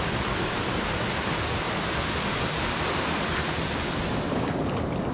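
Steady rush of falling water from a hot-spring waterfall, an even hiss-like noise. Near the end the higher part of the rush fades and a few small clicks come in.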